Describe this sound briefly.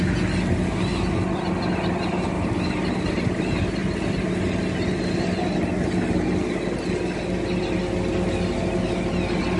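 Fishing boat's engine running steadily at sea, a constant hum under a noisy wash.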